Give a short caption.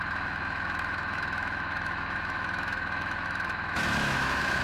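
Yamaha XT225's single-cylinder four-stroke engine idling steadily.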